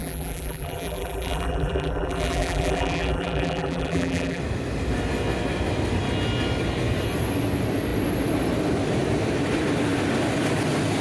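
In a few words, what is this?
freight train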